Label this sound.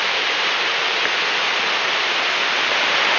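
river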